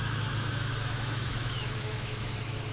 Binaural simulation of waterfront ambient. The polyphonic sound was created from a set of monaural sounds.